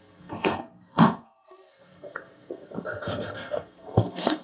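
Hands handling and opening a cardboard trading-card box: two sharp knocks, then soft scraping and rustling, then two more knocks near the end.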